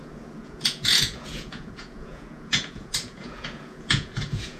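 Scattered metallic clicks and clinks, about six in a few seconds and loudest about a second in, as a wrench works on the shaft nut of a Kenne Bell twin-screw supercharger rotor.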